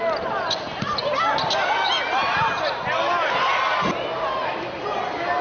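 Live basketball game sound in a gymnasium: a loud crowd with many overlapping voices, a basketball bouncing on the hardwood court several times, and sneakers squeaking as players run.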